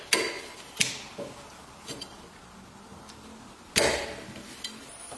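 Pliers working at a metal stub in the end of a wooden handle clamped in a vise: a handful of sharp metallic clicks, the loudest about three and a half seconds in. Near the end a steady high-pitched hiss begins.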